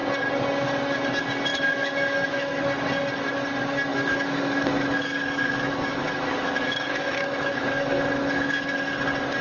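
Workshop machinery running steadily: an even hum with a higher whine over a noisy rush, the low hum cutting off near the end.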